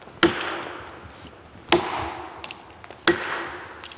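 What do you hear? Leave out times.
Plastic felling wedges in the back cut of a spruce being driven with a long-handled hammer.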